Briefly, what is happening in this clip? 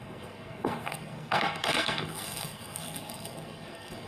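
Snap-on lid of a plastic food tub being unclipped and pulled off.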